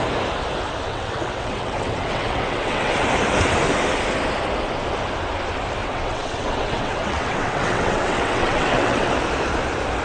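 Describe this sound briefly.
Small Gulf of Mexico waves breaking and washing up on a sandy beach.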